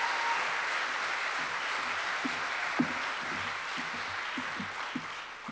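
A large audience applauding, the clapping tailing off in the last second or so, with a single louder knock about two and a half seconds in.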